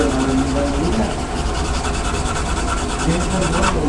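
Colored pencil scratching across paper in many short shading strokes, with a faint voice in the background.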